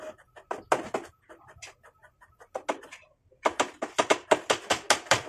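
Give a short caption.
Claw hammer driving nails into a wooden frame joint.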